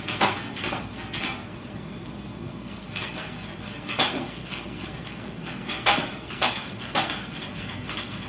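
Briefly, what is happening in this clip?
A two-inch paint brush scrubbing paint onto canvas, in irregular runs of short, scratchy strokes.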